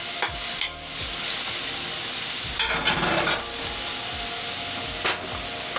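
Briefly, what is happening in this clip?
Chopped seasonings (scallion, thyme, onion, garlic, pepper) sizzling steadily in hot oil in a frying pan.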